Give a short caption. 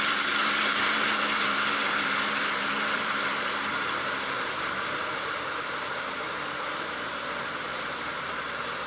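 P-51 Mustang's V-12 engine and the rushing air around the canopy, heard from inside the cockpit during landing. The sound is loud and steady over the approach.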